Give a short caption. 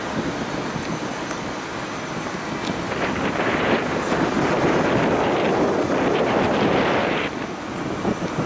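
ICE 3 high-speed electric train alongside the platform.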